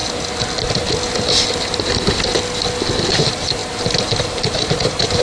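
Computer keyboard being typed on: irregular runs of quick key clicks over a faint steady hum.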